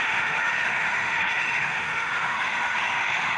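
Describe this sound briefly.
Model railway train running steadily along the layout track: the motor and wheels on the rails make a steady, fairly high-pitched rush with a couple of faint clicks.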